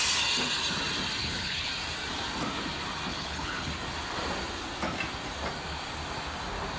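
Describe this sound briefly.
Small steam saddle-tank locomotive running slowly past with a passenger carriage, its wheels clicking over pointwork.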